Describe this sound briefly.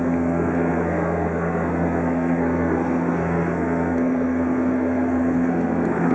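Turboprop airliner heard from inside the cabin in cruise: a steady drone of propellers, engines and airflow.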